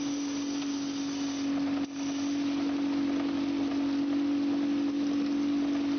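Boat motor running at a steady pitch, with water rushing and splashing against a metal-framed butterfly net as it is pushed through the water.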